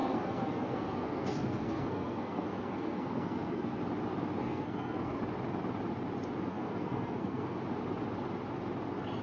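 Steady, even background noise with no clear tone, the room sound of the mosque between the imam's calls, with one faint click about one and a half seconds in.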